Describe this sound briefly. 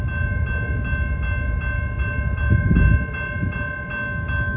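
Railroad grade-crossing warning bell ringing in rapid, even strokes while the train clears the crossing.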